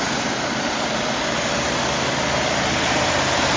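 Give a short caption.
An ex-Duisburg DÜWAG articulated tram rolling past on its rails.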